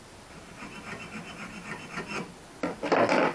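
A hand tool working against a copper refrigerant pipe with a run of quick, faint, even scraping strokes, then one louder scrape near the end.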